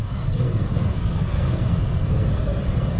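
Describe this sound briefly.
A cleaver chopping roast duck on a round wooden chopping block.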